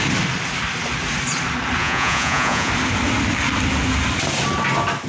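Thin plastic wrapping sheet over a new washing machine being pulled and bunched up, a continuous crinkling rustle.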